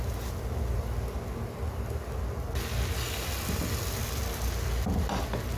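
Beaten egg frying in a hot non-stick pan: a faint sizzle that brightens abruptly about halfway through, over a steady low hum. A couple of sharp clicks come near the end.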